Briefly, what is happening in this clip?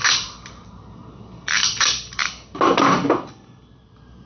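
Handling noise from wiring work inside an elevator control cabinet.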